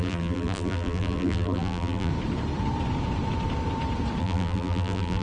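Electric motor of a TopSky adjustable standing desk running as the desk rises, a steady whine starting about one and a half seconds in and holding on.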